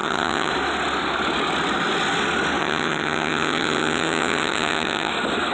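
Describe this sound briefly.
Diesel locomotive running as it draws away along the track, its engine and rail noise loud and steady.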